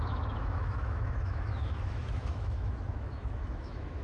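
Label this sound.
jet engine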